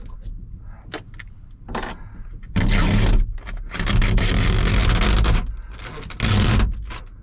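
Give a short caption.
Dark window tint film being peeled off the glass of a truck topper's rear window: loud, crackling rips in four long pulls.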